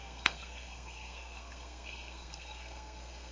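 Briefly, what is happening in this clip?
Small songbirds chirping and calling, with short scattered notes.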